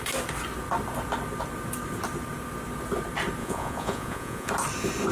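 A few scattered light clicks and ticks, the sharpest right at the start, over a faint steady background hum.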